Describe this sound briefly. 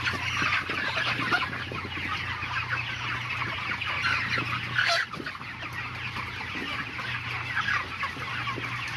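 Dense, continuous clucking and chatter of a large flock of 35-day-old broiler chickens, over a steady low hum.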